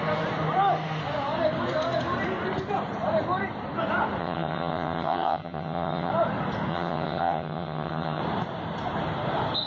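Players and spectators shouting short calls across an outdoor futsal court, the loudest about five seconds in, over a steady background hum of crowd and street noise.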